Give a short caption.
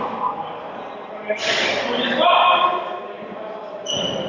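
Padel ball struck by rackets and bouncing off the court and glass walls: about a dozen sharp, irregularly spaced knocks that ring on in the large indoor hall, with players' voices in between.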